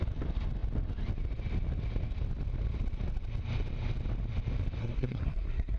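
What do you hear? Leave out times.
Motorcycle riding at speed: heavy wind rush on the microphone with the engine note underneath, its pitch rising and falling as the speed changes.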